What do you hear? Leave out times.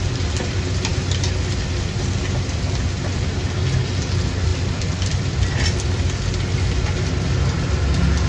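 Wide rice noodles sizzling in a hot wok over a steady low rumble.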